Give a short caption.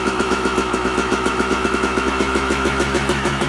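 2000 Yamaha YZ250's two-stroke single-cylinder engine idling after a cold start, with a steady, even pulse.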